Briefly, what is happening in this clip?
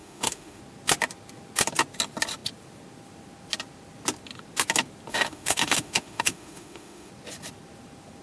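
Plywood panels and metal bar clamps clacking and rattling as a box is fitted together and clamped.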